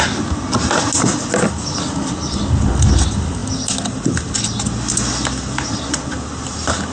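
Hands handling paper card pieces and small embellishments on a craft mat: scattered light taps and clicks, a cluster at first and a few more around the middle.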